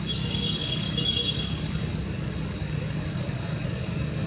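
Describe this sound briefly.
Steady low rumbling noise.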